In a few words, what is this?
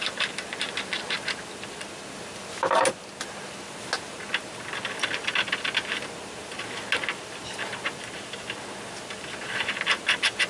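hiss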